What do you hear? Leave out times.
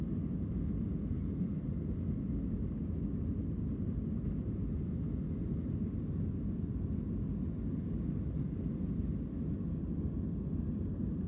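Boeing 737 cabin noise heard from a window seat: a steady low rumble of the jet engines and the airliner rolling along the ground.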